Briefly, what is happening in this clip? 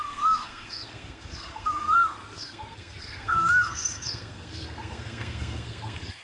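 Asian koel calling.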